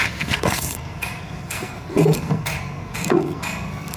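A hand handling the metal tool box of a Swaraj 735 FE tractor: a series of light clicks and taps, with two louder knocks about two and three seconds in.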